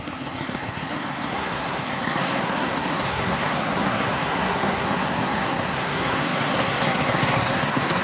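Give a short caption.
Kawasaki VN900's V-twin engine running at idle.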